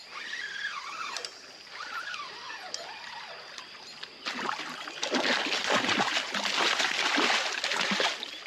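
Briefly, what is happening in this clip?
Water splashing in bursts.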